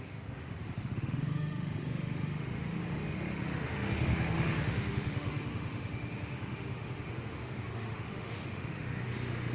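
Passing road traffic: motor vehicle engines rumbling, swelling louder and fading several times as vehicles go by.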